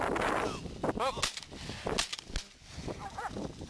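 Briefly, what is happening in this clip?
Shotguns firing at teal over a marsh.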